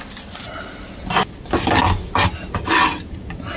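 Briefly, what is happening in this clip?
Dishes, plates and cutlery clattering and clinking while a breakfast table is laid.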